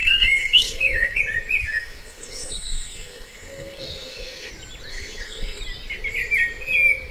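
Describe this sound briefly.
Several birds chirping and singing, with quick high chirps and trills overlapping throughout.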